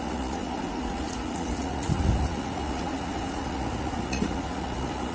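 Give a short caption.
Wet squishing of rice and chicken curry being kneaded by hand on a plate, with chewing and small soft clicks. Under it runs a steady low hum with a faint high whine.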